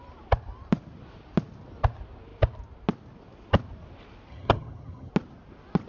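Aerial fireworks display: about a dozen sharp bangs from shells, coming roughly two a second and some in close pairs, over a low rumble.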